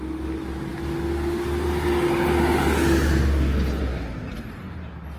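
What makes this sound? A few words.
motor vehicle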